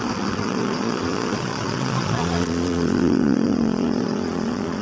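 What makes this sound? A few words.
bus engine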